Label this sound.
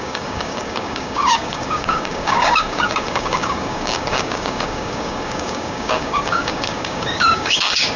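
budgerigar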